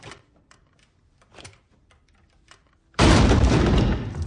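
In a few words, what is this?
lock pick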